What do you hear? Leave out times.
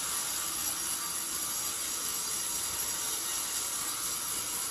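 Band sawmill blade cutting lengthwise through old coconut-palm wood, a steady high-pitched sawing noise.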